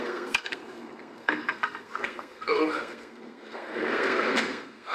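A door being opened and shut while walking in from outside: a click, then a sharp knock with a short rattle about one and a half seconds in, followed by a swelling rush of noise.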